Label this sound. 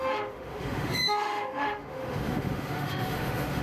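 diesel locomotive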